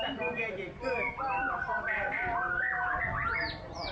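White-rumped shama singing a fast, continuous run of varied whistled phrases and glides, ending in a series of quick down-sweeping notes.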